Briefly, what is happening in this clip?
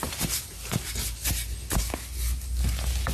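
A metal digging blade scrapes and chops into dry, crumbly soil, loosening the earth around a cluster of wild yam tubers, with loose dirt and dry leaves rustling.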